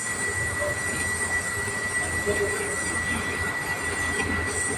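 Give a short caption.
Oxy-fuel gas welding torch burning with a steady hiss and a thin, constant high whistle, as aluminium filler rod is melted into a leak on an aluminium radiator tank.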